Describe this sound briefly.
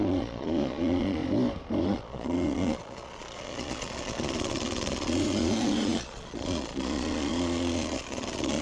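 Beta enduro motorcycle engine revving in repeated bursts as the throttle is opened and shut on a rocky climb.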